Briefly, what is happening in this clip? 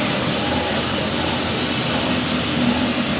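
Roland VersaCAMM SP-540V wide-format printer running, a steady hiss of its fans with a faint motor hum underneath.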